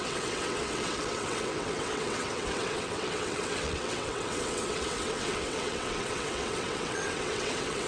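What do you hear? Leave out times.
Chayote slices sizzling and steaming in a wok.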